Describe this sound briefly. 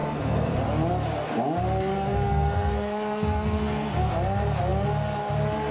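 Stihl rescue saw's two-stroke engine running and being revved.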